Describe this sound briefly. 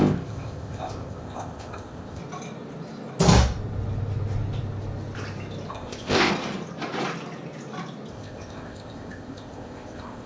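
Washing up by hand at a kitchen sink.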